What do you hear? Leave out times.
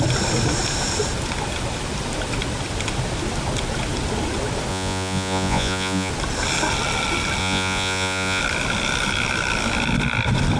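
A scuba diver breathing through a regulator underwater.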